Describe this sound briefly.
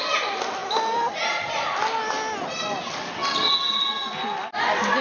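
A basketball bouncing on a wooden gym court among many children's voices, echoing in the large hall.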